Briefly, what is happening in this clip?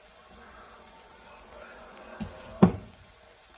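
Oil frying faintly around a floured egg in a cast iron skillet.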